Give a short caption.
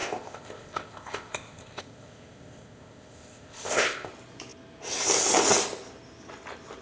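Noodles slurped in several short, loud sucks, between quieter chewing and small clicks of chopsticks against a stainless steel bowl.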